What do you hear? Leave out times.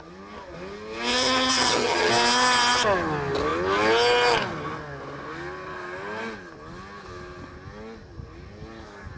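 Snowmobile engine working hard in deep powder snow, its pitch rising and falling as the throttle is worked.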